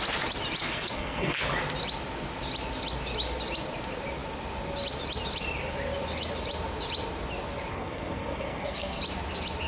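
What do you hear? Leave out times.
Small birds chirping in repeated short clusters of quick high chirps.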